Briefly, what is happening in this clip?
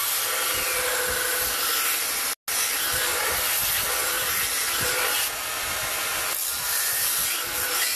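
Belt grinder running with a forged steel kitchen knife blade pressed against the abrasive belt: a steady, loud hissing grind that rises and eases as the blade is worked.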